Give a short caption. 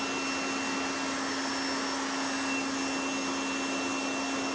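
Chemical Guys handheld electric mini leaf blower running without a break, blowing water off a freshly rinsed car wheel: a steady rush of air over a constant motor hum and whine.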